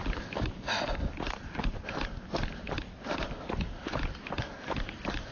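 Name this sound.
footsteps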